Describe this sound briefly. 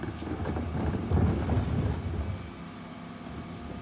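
Refuse collection lorry running with its Terberg OmniDEL bin lifter at work.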